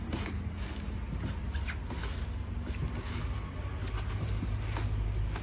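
Coconut being husked by hand on a fixed metal husking spike: a few sharp cracks as the nut is driven onto the spike and the fibrous husk is split and pried off. A steady low rumble runs underneath.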